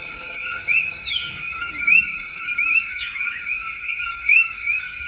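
Night chorus of frogs and insects: many overlapping chirps repeating steadily at several pitches, with one falling call about a second in.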